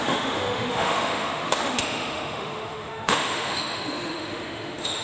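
Badminton rally in a large echoing hall: three sharp racket strikes on the shuttlecock, about a second and a half apart, with sneakers squeaking on the court and voices in the background.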